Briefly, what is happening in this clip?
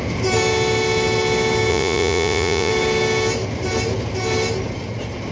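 Train's locomotive horn sounding over the steady rumble of the moving train.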